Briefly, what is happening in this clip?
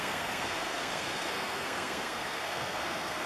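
Fast-running muddy floodwater rushing and churning as a steady wash of water noise.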